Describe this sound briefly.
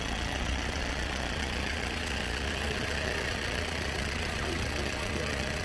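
An engine idling steadily.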